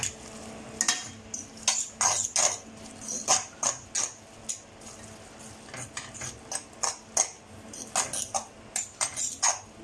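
A utensil scraping and clinking against a stainless steel pan as spaghetti is tossed in olive oil. The strokes come short and irregular, a few a second. This is the pasta being worked into a thick oil emulsion.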